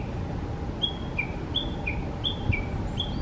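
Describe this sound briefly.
Japanese bush warbler (uguisu) giving its long 'tani-watari' (valley-crossing) call. It opens with a fast run of notes falling in pitch.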